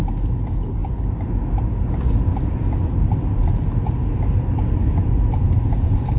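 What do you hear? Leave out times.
Car's turn indicator ticking in an even rhythm inside the cabin, over engine and road rumble.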